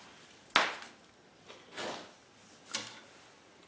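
Handling knocks on the homemade compressor rig as hands set things down and take hold of its fittings. There is a sharp knock less than a second in, a short rustle around two seconds, and a second, lighter knock about three seconds in.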